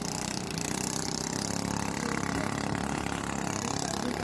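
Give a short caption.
Engines of racing motorized outrigger boats running flat out, a steady drone that fades a little as the boats pull away from the shore.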